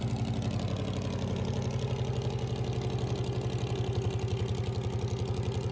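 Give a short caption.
The Munster Koach hot rod's engine idling as the car rolls slowly, a steady low exhaust rumble throughout.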